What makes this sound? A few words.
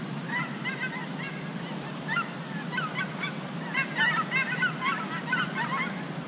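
goose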